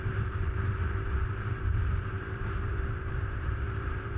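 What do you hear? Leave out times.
Motorcycle engine running at a steady cruise, mixed with heavy wind rush on a handlebar-mounted camera.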